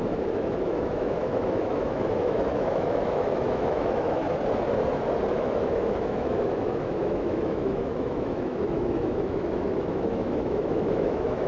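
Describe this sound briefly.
Steady, even noise with no distinct calls or knocks, strongest in the low-middle range.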